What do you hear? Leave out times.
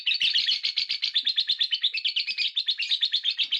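Lovebird singing a long, unbroken 'ngekek' chatter.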